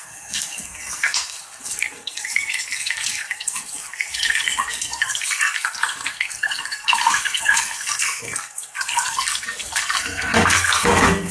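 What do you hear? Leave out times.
Tap water running and splashing into a stainless steel sink as raw chicken breast is rinsed by hand on a plate.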